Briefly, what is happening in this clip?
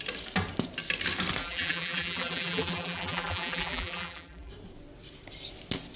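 Bare hands crushing and crumbling blocks of reformed gym chalk.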